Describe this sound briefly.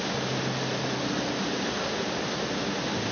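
Steady rushing roar of a waterfall and white-water river cascades.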